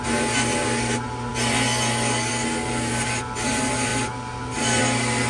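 Bench grinder's wire wheel running steadily, scrubbing the rusty surface of a small jeweler's hand vise part held against it. A steady motor hum sits under a harsh scratching hiss that drops away briefly several times as the part is lifted off and turned.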